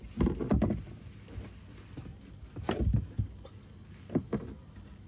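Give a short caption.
Hard board panels knocking and clacking as they are handled and fitted together in a car's cargo area.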